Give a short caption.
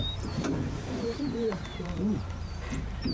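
Birdsong.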